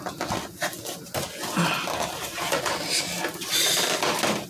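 Food containers and plates being handled during serving: scattered small clicks, taps and rustles, with one sharper knock near the end.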